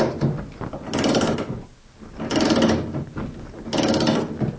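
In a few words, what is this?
ratchet wrench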